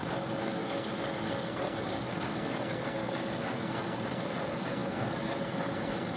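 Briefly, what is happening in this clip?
Textile spinning-mill machinery running, with ring spinning frames at work: a loud, steady whirring din with several constant tones running through it and no change.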